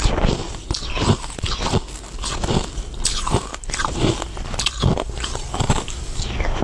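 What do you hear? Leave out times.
Close-up crunching and chewing of coloured crushed ice, a dense run of crackling bites that goes on without a break.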